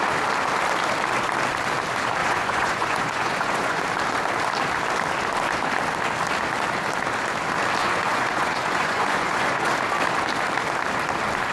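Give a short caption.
Sustained applause from an audience of many people clapping steadily, with some voices mixed in.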